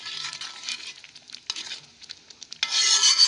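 A spoon stirring and scraping through thick tomato sauce cooking in a large metal pot, with scattered clicks of the spoon against the pot and a louder stretch of scraping about two and a half seconds in.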